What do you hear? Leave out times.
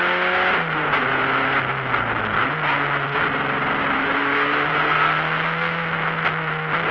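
Renault 21 rally car's engine pulling hard up a hillclimb, heard from inside the car.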